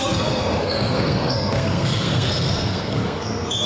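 Basketball game on a gym court: ball dribbling on the floor, with short high squeaks of sneakers on the hardwood coming several times a second and players' voices underneath.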